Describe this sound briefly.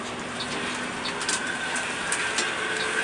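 Mercedes-Benz 1626 coach bus on the move, heard from inside the cabin.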